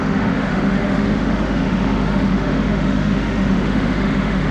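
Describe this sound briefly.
John Deere 3038E compact tractor's three-cylinder diesel engine running steadily and loud.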